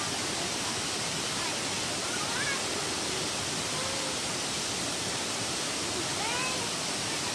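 Steady rushing of a rocky mountain stream, even and unbroken, with a few faint short calls rising and falling over it.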